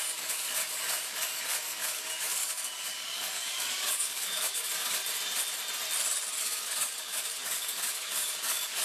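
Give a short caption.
Electric hand mixer running steadily, its beaters churning butter that has separated from its buttermilk in a glass bowl, with a fast rattling clatter over the motor's whine.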